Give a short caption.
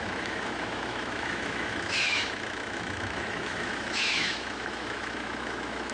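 Heavy-haul truck with a long multi-axle trailer moving slowly: a steady rumble of engine and rolling tyres, broken several times by short sharp sounds.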